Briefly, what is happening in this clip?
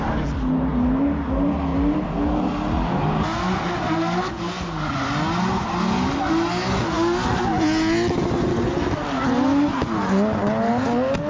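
Drift cars' engines revving up and down as they slide through a corner, with tyres squealing.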